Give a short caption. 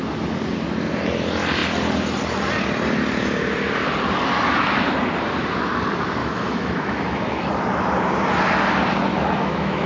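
Road traffic passing on a bridge: motorbikes and cars going by one after another, their engine noise swelling and fading in turn.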